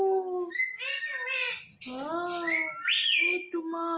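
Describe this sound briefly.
Indian ringneck parakeet chattering in a string of speech-like mimicked syllables.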